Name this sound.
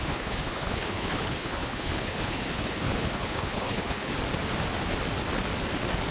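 static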